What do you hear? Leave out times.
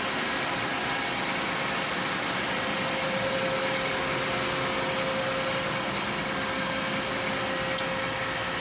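Steady machinery hum with a faint whine.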